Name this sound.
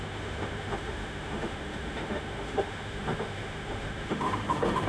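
washing machine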